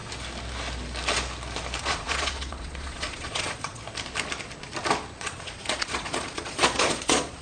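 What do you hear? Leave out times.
Crumpled paper rustling and crinkling in irregular bursts as a Holland Lop rabbit noses, bites and tugs at it.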